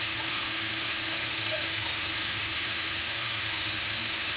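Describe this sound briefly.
Cordless drill running steadily at high speed with an Allen key chucked in it, carving out a block of foam. It makes a constant hum with a few fixed tones over a wide hiss.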